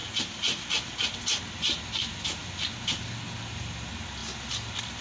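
Knife blade scraping scales off a surgeonfish, in quick repeated strokes of about three or four a second, with a short lull past the middle.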